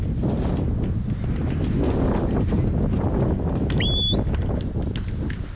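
Steady low rumbling of wind on the microphone and handling noise as the camera is carried outdoors. Two short, high whistle notes cut through it, one right at the start and one about three and a half seconds in; each sweeps up quickly and then holds.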